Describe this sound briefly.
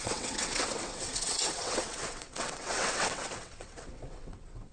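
Bubble wrap and cardboard packaging being handled and unwrapped by hand.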